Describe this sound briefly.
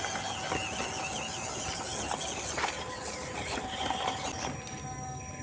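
Electric drive motor and gearbox of a WPL D12 RC mini truck whining steadily as it crawls, with its tyres crackling over dry leaves and twigs.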